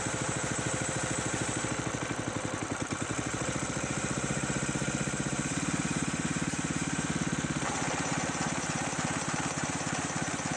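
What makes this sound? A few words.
mower engine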